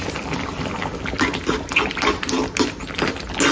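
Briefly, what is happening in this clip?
Semolina poured into boiling water in a metal kadai, with a faint steady hiss from the boiling water.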